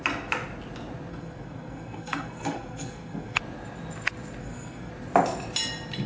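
Metal parts and tools of a heat press clinking and clacking as a platen attachment is unscrewed and set down: a series of separate clicks and knocks, the loudest a little under five and a half seconds in.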